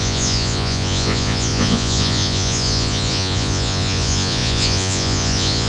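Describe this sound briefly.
Many Zosterops white-eyes (pleci) chirping and twittering at once, a dense, unbroken chatter of quick high calls, over a steady low hum.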